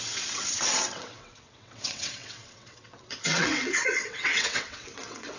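Kitchen faucet running as a man rinses his mouth under it, the water noise dropping away after about a second; then, about halfway through, a burst of throaty gagging and spitting into the sink.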